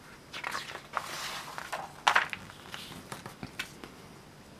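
Pages of a paper Hornby Dublo catalogue being turned by hand: paper rustling and crackling, loudest in a sharp crackle a little over two seconds in.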